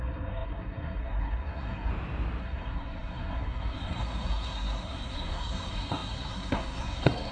Central Area, Cluj-Napoca, Rumänien - Cluj, Piata Unini, construction of a scating rink
At the Piata Unini. The sound of the construction of a wooden platform for the winter scating rink reverbing on the big central square.
international city scapes - topographic field recordings and social ambiences